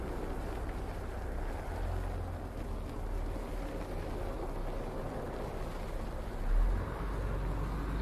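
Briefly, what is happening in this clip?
Outdoor snowstorm ambience: wind on the microphone makes a steady, uneven low rumble over a hiss of outdoor noise.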